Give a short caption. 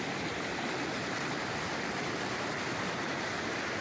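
Whitewater of a creek rapid rushing over rocks, a steady rush of water.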